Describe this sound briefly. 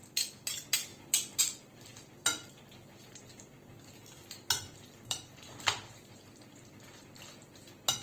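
Metal utensils clinking and scraping against a glass bowl while a yogurt-dressed salad is stirred and tossed. The clinks come irregularly, sometimes several in quick succession.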